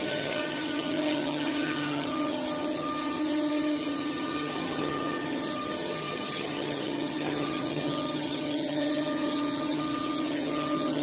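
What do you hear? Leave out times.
CNC router spindle running with a steady high whine while its bit engraves a pattern into a panel.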